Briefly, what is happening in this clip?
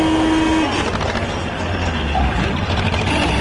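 City and harbour ambience.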